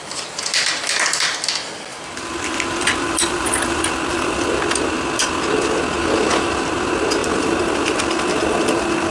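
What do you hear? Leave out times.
Small metal clicks and taps as a screwdriver works the screws of a motorcycle muffler's end cap and the metal parts are handled.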